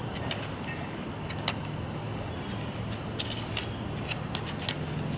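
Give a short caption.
Dog's claws clicking on a tiled floor as it walks about, sharp irregular clicks over a low steady hum.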